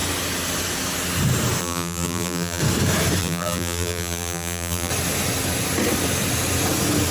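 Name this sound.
pressure washer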